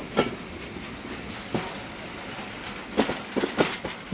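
Passenger coaches' wheels clacking over rail joints as the train rolls past and draws away: sharp knocks in small groups over a steady rumble, with a quick cluster of four about three seconds in.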